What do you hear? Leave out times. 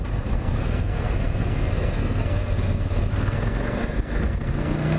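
KTM 990 Adventure's V-twin engine running on the road under a steady rush of noise.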